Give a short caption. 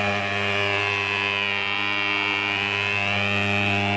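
Swingfog thermal fogger's pulse-jet engine running steadily as it blows out insecticide fog: one loud, even, pitched drone that wavers only slightly.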